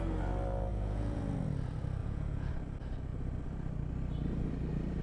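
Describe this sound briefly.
Motorcycle engine running under way.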